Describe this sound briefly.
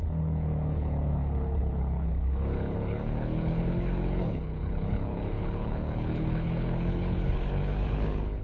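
Exhaust of a tuned, catless Mercedes-AMG E63 twin-turbo 5.5-litre V8 under hard driving.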